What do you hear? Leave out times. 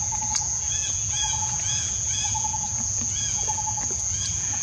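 Forest ambience.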